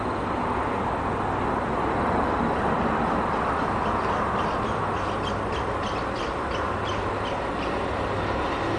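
NSW 81 class diesel-electric locomotives, EMD two-stroke V16 engines, working hard under load as they haul a heavy train up a steep grade, a steady low drone growing louder as they approach. A quick series of short high chirps sounds over it in the middle.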